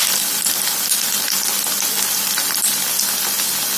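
Malpua batter deep-frying in hot ghee, a steady sizzle with scattered small crackles.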